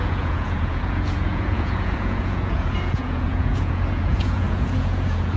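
Steady low rumble of city street traffic, with one small knock about three seconds in.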